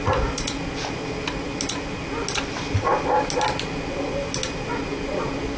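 Computer mouse buttons clicking: a handful of sharp double clicks at irregular intervals, over a faint steady hum.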